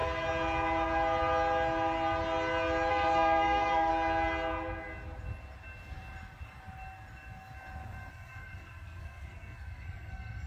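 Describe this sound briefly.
Great Lakes Central Railroad locomotive air horn sounding the warning for a road crossing as the train approaches: several long blasts.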